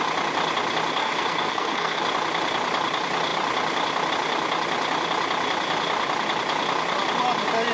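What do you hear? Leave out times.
KamAZ truck's diesel engine idling steadily.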